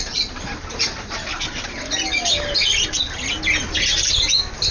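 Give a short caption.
A flock of budgerigars chattering and chirping in quick, overlapping bursts, on and on without a break.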